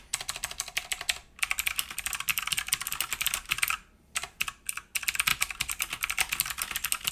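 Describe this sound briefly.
Fast typing on an Aukey KM-G3 mechanical keyboard with clicky Outemu Blue switches, about as loud as switches come.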